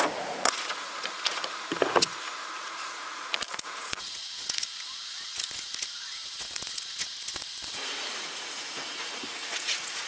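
Scattered clicks and taps of a tape measure and chalk line being handled on a plywood sheet as it is measured and marked for cutting, over a steady hiss.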